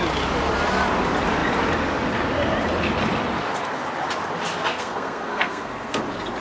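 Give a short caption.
City street traffic noise with a low rumble and indistinct voices.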